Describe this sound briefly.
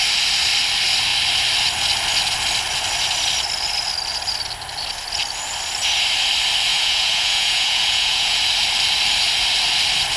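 Riding on a Ducati GT1000, with a steady rush of wind over the microphone and the bike's air-cooled V-twin running low underneath.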